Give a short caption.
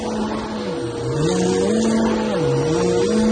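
A stick vacuum cleaner running, its motor a steady whine over a lower hum that dips and recovers in pitch several times. It grows louder as it approaches.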